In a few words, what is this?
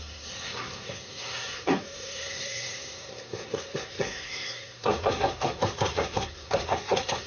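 paintbrush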